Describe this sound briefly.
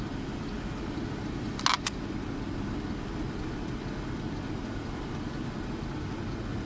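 Inside the cabin of a VW Winnebago Rialta motorhome: the engine note rises as it accelerates.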